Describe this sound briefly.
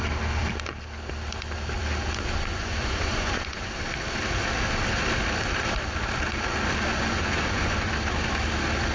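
Single-engine light aircraft's piston engine and propeller droning steadily, heard from inside the cabin, over a steady rush of air and a few small knocks.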